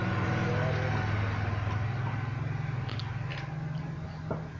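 A steady low mechanical hum, like a motor or engine running in the background, fading near the end. There is a faint click about three seconds in and a sharp click just before the end, as a metal screwdriver is handled against hard surfaces.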